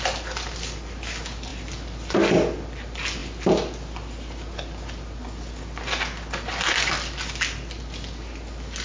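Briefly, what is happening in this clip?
Cardboard shipping box opened by hand and its packing handled: cardboard flaps, a foam sheet and bubble-wrapped circuit boards rustling and crinkling in irregular spurts, with occasional sharp knocks on a wooden bench.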